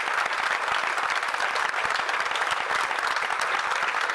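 A crowd applauding: dense, steady clapping that neither builds nor dies away.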